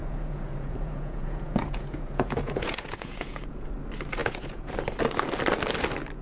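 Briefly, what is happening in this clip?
Packaging or a bag crinkling and rustling as it is handled, with many small clicks and knocks.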